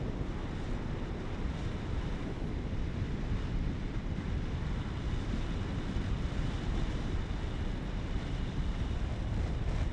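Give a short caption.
Airflow buffeting the microphone of a camera carried on a paraglider in flight: a steady, low rumble of rushing wind.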